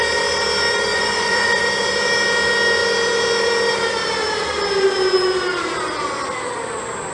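Electric drive of a ship's bow visor whining as it moves the visor. The whine holds steady for about four seconds, then falls steadily in pitch as the drive slows.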